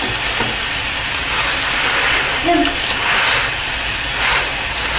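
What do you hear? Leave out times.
Msemmen flatbread frying with a steady sizzle in a nonstick frying pan, still browning.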